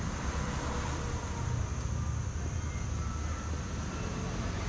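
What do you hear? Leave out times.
Steady street traffic noise: motor vehicles running along a road with a constant low rumble, and faint voices mixed in.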